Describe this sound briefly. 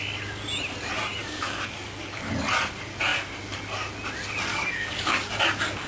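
Two dogs, a boxer and a Dogue de Bordeaux, playing rough: panting.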